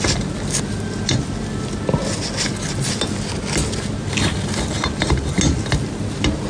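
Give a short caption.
Scattered light metallic clicks and taps as a rocker arm is worked loose and drawn out of a single-cylinder ATV engine's aluminium cylinder head by hand.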